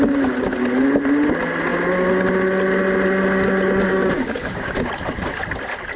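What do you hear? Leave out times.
Scratch-built RC speedboat's motor running fast with a steady whine over rushing water.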